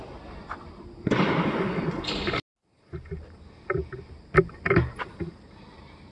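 Handling noise from a hunter moving with an air rifle: a noisy burst about a second long, then, after a brief dropout, several scattered short knocks and clicks.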